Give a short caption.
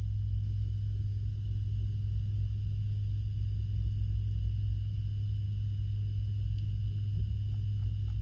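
Steady low hum of a pond filtration pump, heard underwater, with a few faint ticks.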